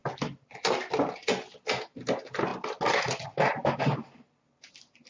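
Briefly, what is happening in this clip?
Hockey trading-card packs being torn open and their wrappers crinkled.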